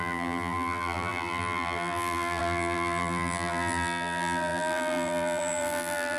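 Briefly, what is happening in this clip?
Fire trucks responding with sirens.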